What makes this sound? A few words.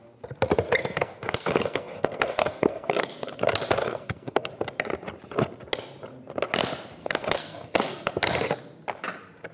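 plastic bottle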